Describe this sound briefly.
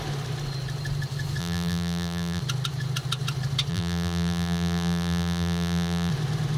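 Nissan SR20DET turbocharged four-cylinder engine idling.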